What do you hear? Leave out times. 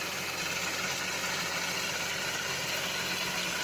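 Diesel engine of a VST Mitsubishi 27 hp compact tractor running steadily while it drives a rear rotary tiller through the soil.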